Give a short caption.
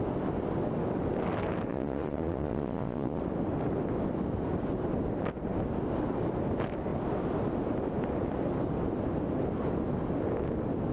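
Steady rush of wind over the onboard camera of a foam model aeroplane in flight. A few brief hissing swells and, later, a couple of sharp clicks.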